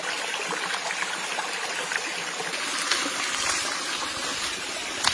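Shallow forest stream trickling and rushing over rocks, a steady hiss with a few sharp clicks. About two-thirds of the way through, a low rumble joins in.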